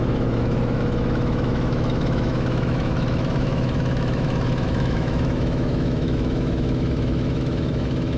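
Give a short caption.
Aircraft piston engine heard from inside the cockpit.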